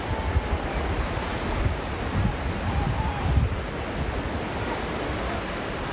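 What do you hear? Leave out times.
Ocean surf breaking and washing up a sandy beach, a steady rush of waves.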